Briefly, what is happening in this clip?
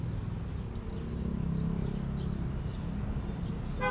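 Small birds chirping in short, scattered high notes over a steady low rumble of distant traffic.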